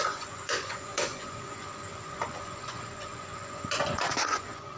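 Spoon clicking and scraping against a plastic bowl while juice is scraped out of it into a glass: a few separate clicks in the first second, then a quick run of clicks about four seconds in.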